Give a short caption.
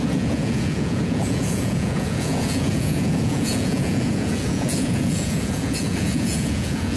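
Freight train cars rolling past close by: a steady loud rumble of steel wheels on the rails.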